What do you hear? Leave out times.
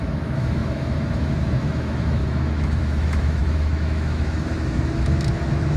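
Car engine and road noise heard from inside the cabin on a winding mountain road.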